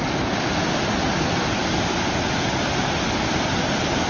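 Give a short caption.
Steady rush of water pouring down a cascading fountain wall and splashing into the pool below.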